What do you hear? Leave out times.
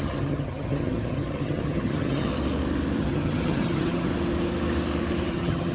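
Heavy diesel truck engines running as a line of trucks and cars approaches.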